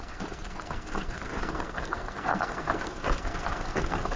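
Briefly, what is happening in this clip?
Specialized Turbo Levo SL e-mountain bike riding down a steep, rough trail.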